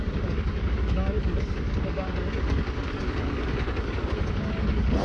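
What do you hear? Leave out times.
Clicks and knocks from the fire engine's cab as the crew climbs out.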